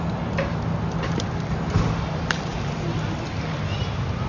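Steady low rumble of traffic on a nearby highway, with a few faint clicks and one sharper click at the very end.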